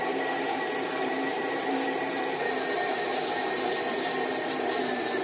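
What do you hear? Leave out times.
Overhead shower spray running steadily, water pattering onto hair and tile, with a steady hum underneath.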